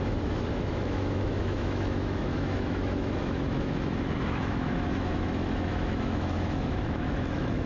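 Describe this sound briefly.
Dirt bike engine running steadily while riding down the road.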